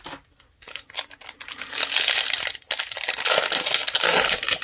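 Foil trading-card booster-pack wrapper crinkling and tearing in the hands as it is opened: a few light taps at first, then a dense, crackly rustle from about one and a half seconds in, loudest near the end.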